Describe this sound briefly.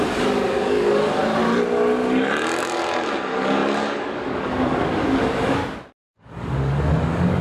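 Mercedes-Benz C63 AMG coupe's V8 accelerating hard past, its exhaust note rising and dipping through the gears.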